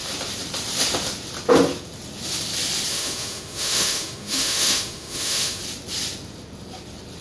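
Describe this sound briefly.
Cardboard box being opened and a boxed mid-tower PC case slid out, with scraping and a few sharp knocks.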